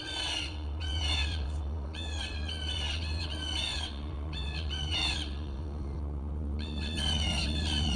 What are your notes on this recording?
Recorded bird calls to scare real birds away from the vines. Nova Scotian wine has a fast growing reputation and sound is used, alongside nets, to protect the grapes from hungry beaks. The sequences of predator and distress calls are played automatically every 10 minutes or so. The sound quality is truly poor. I'm surprised that any real birds are fooled.